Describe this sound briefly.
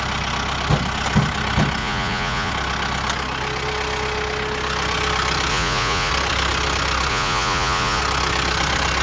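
Kubota M7060D tractor's diesel engine idling steadily.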